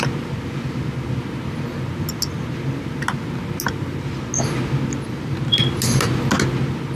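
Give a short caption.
Mouse clicks and computer keyboard keys typed in short, irregular runs.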